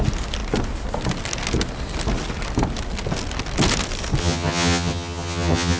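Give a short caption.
Rustling and crackling handling noise from a handheld camera's microphone rubbing against a jacket while the camera is carried on a walk. The noise is irregular.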